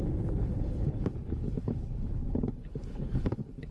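Road noise inside a moving car's cabin: a steady low rumble, broken by several short knocks as the car runs over the road surface.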